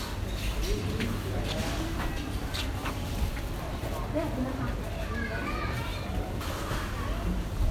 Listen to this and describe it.
Soundscapes > Urban
Market Ambience, Chinatown, Bangkok, Thailand (Feb 22, 2019)
Recording from a market in Chinatown, Bangkok, Thailand, on February 22, 2019. Features vendor calls, bargaining voices and the busy energy of the marketplace.
ambience, crowd, Chinatown, busy, urban, vendors, Thailand